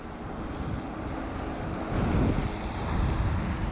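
Wind buffeting the microphone, a low rumble that gusts louder twice in the second half.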